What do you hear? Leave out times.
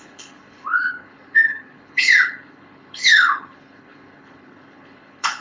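Pet parrot whistling: a string of short whistles, one rising, one held level and two sliding down in pitch.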